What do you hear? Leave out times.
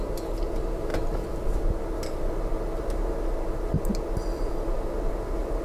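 Steady background hum, with a few light clicks and taps of multimeter test probes touching tube-socket pins and the metal chassis.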